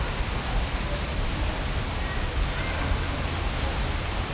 Stari Grad, rain falling on a fish-pond - P.Hektorovic's villa
echo of voices, rain, an ass; a fish-pond surrounded by arcades in the garden of the loveliest villa on the island, 16th century
Croatia, 28 August 1996